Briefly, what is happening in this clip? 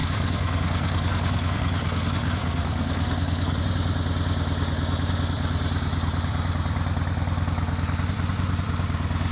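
2005 Harley-Davidson Softail's Twin Cam 88B V-twin engine idling steadily.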